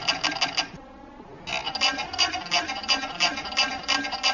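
Industrial cover stitch sewing machine running and stitching fabric, a rapid even clatter of about eight stitches a second. It stops briefly about a second in, then starts sewing again.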